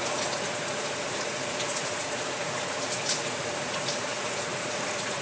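Steady rain falling on wet pavement, with scattered sharp ticks of single drops close by.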